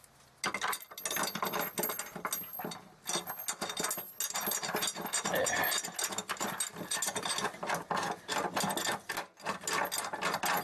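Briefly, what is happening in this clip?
Rapid, irregular small metal clicks and rattles of bolt hardware being worked by hand on a steel running-board mounting bracket.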